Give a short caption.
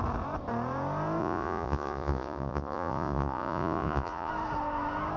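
Car engine revved hard, its pitch climbing and dropping over and over as the car is driven hard around the lot, with short sharp snaps between the revs.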